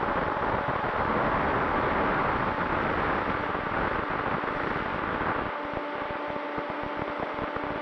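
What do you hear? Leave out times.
RC plane in flight heard from its onboard camera: loud wind rush over the microphone with the steady whine of the electric brushless motor and propeller.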